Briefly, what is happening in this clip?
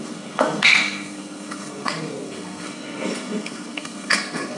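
Sharp metallic knocks and clinks from a ceiling fan motor's metal housing being knocked and handled during disassembly.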